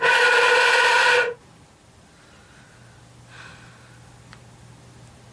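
A person gives one loud, voiced sigh lasting about a second, starting just under half a second in, followed by faint room tone.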